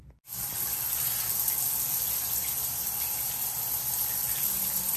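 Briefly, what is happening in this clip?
Shower running.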